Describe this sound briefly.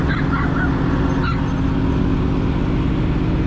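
Semi truck's diesel engine idling steadily.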